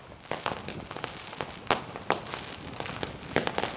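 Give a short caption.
Fireworks and firecrackers going off all around.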